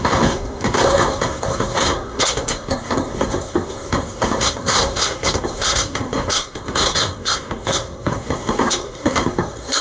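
A microfiber cloth rubbed by hand over a polished stovetop to wipe off the polish, with a run of irregular light clicks and knocks, a few each second.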